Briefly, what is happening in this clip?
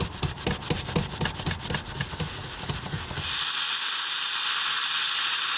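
Stiff detailing brush scrubbing car floor carpet in quick rasping strokes.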